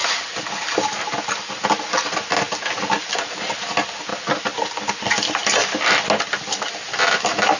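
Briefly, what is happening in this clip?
Close handling noise of greasing drain parts: fingers scooping plumber's grease from a small plastic jar and rubbing it over a rubber drain gasket and the brass drain body, giving a run of irregular small clicks, taps and scrapes.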